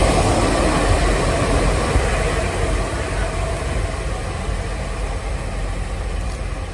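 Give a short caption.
Two-car diesel railcar train, DR2102 coupled with 2404, passing through an underground station.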